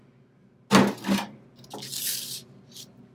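Handling sounds as a cooked breaded chicken fillet is lifted off a foil-lined baking tray onto a paper plate: two sharp knocks a little over half a second in, then a brief crinkling rustle.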